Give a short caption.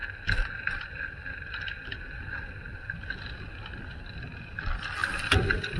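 Ride noise from a moving bicycle: a steady whir with frequent sharp knocks and rattles as it rolls over bumps.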